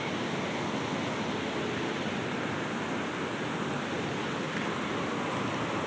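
Steady rush of running water in an ornamental lake.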